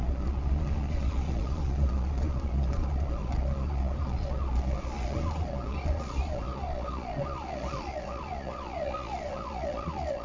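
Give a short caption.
Emergency-vehicle siren in rapid yelp mode.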